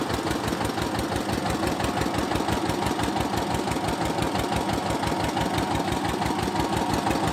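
An old Eicher tractor's diesel engine running steadily at a constant speed with an even firing beat, parked and driving an irrigation water pump.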